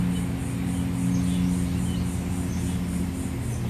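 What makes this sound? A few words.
insects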